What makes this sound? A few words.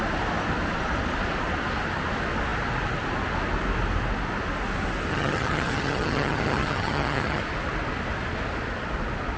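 traffic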